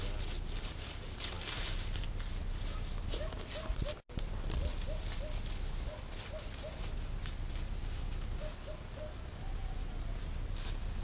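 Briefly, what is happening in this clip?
Night insect chorus: crickets trilling in a continuous high, pulsing buzz, over a low rumble.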